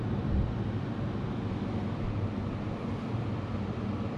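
Steady low hum under an even hiss: continuous machine background noise in a workshop, with no distinct knocks or tool sounds.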